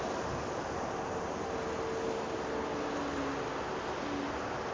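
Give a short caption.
Steady rushing noise of motorway traffic, with a faint engine tone running over it on and off.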